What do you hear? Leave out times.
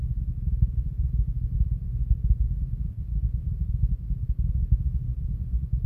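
A low, steady rumble with nothing higher above it.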